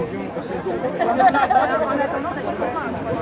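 Crowd chatter: several people talking at once, with no single voice clear.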